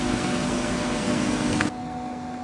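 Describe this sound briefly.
Steady rushing of water streaming off the raised caisson gate of the Anderton Boat Lift, with rain and a low steady hum.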